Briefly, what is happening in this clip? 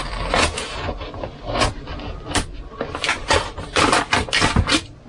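A white cardboard box being slit open along its taped seam with a small hand tool: an irregular run of sharp clicks, scrapes and crackles of tape and cardboard.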